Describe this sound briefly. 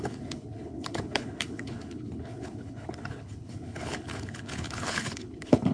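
Stainless steel motorcycle exhaust pipes and silencer being unpacked: plastic wrapping rustles in a few longer bursts, and the metal parts clink sharply against each other and the cardboard box several times.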